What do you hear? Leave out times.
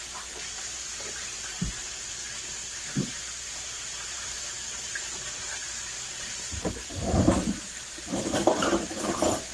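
Chicken wings frying in oil in a skillet: a steady sizzling hiss.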